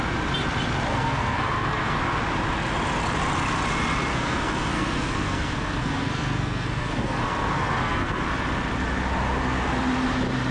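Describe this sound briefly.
Motorcycle engine running steadily while riding along a road, mixed with the noise of surrounding road traffic.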